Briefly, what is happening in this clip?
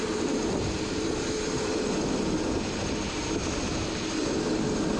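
Turbine helicopter running on its pad: a steady engine drone with a high whine, over a low rumble.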